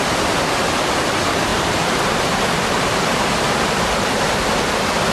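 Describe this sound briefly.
Waterfall and river rapids: a steady, even rush of water falling over rock ledges and running over rocks.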